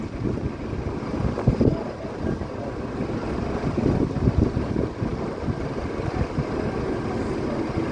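Road traffic at low speed: a steady low rumble of car engines close by, with a few brief knocks, the sharpest about one and a half seconds in.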